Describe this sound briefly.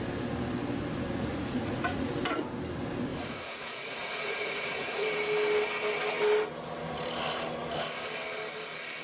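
Wood lathe spinning a resin-filled Siberian elm bowl while a turning tool cuts into its face to hollow the inside, giving a rough, hissing scrape.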